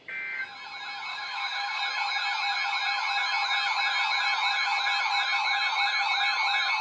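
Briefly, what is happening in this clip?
Three short two-tone EAS data bursts (the SAME header).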